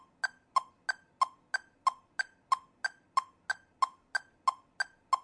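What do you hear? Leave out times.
Metronome clicking at 92 beats per minute, subdivided into eighth notes.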